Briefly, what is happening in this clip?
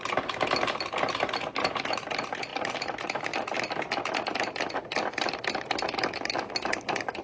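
Marbles rolling and clattering down a wooden water marble run, with water running along the course.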